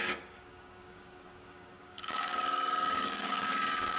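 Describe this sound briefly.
Lathe gouge cutting a spinning wooden bowl blank.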